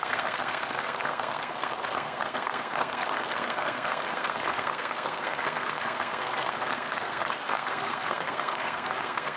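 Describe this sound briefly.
Applause from a large audience.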